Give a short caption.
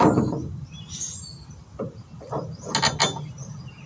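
Metal ramp plate knocking and clinking against the bolts and wooden board as it is fitted over the bolts.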